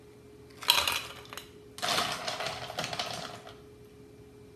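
Ice cubes clattering as they are tipped from a scoop into a tumbler: a short clatter about a second in, then a longer rattle from about two seconds.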